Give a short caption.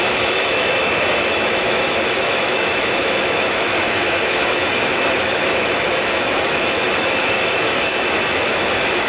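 Steady hiss and hum of glassworks machinery: a rotary glass-forming machine running with its ring of gas burners lit.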